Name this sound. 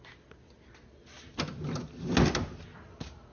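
knock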